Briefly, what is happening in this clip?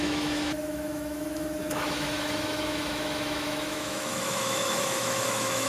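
Vertical milling machine running, its spindle driving a cutter into the valve openings of a tractor cylinder head.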